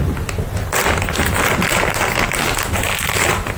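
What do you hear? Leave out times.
A thin clear plastic bag crinkling and rustling as it is handled and opened by hand.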